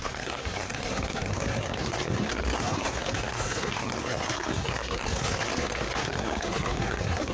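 Steady rain, an even hiss dotted with many small ticks of drops landing close by, with a few soft low thumps of footsteps on the wet pavement.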